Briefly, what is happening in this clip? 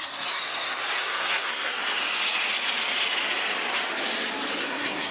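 BAE Hawk T1 jets passing in formation.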